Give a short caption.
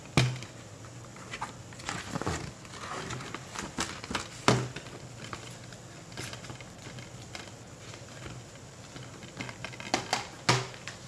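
Hands handling a plastic Blu-ray keep case and its paper booklet: scattered sharp clicks and taps with light rustling.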